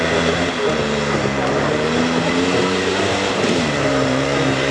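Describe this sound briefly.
Engine of a small homemade tractor running hard under load.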